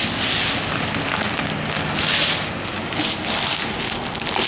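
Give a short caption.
Plastic bubble wrap crinkling and rustling in irregular bursts as hands handle and pull at it, with a few sharp clicks.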